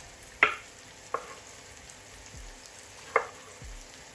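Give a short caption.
Chef's knife chopping a tomato on a wooden chopping board: a run of irregular dull knocks.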